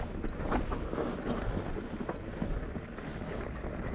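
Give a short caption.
Rocky Mountain Instinct mountain bike riding over a stony singletrack: tyres crunching on loose rocks and gravel, with a steady run of small knocks and rattles from the bike.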